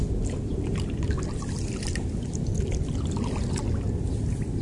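Kayak paddle strokes: water trickling and dripping off the paddle blades, over a low steady rumble.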